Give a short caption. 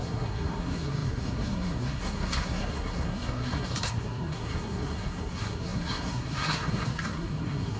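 Steady low rumble of vehicles, with scattered clicks.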